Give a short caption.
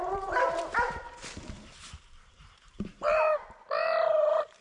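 Coonhounds barking at a treed raccoon: drawn-out, falling barks in three bunches, some overlapping.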